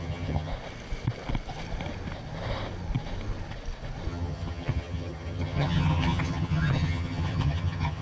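Jet ski running slowly on open water, its engine a low rumble under wind buffeting the microphone and water splashing, with a few sharp knocks; the rumble grows louder about five and a half seconds in as it comes up alongside an inflatable boat.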